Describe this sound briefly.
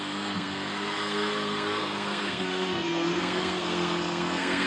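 A burnout car's engine held at high revs while its rear tyres spin and smoke on the pad.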